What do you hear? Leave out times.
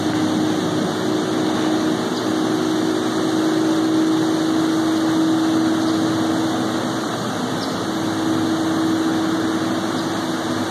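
A steady mechanical drone: a low hum that wavers slightly in pitch over an even hiss.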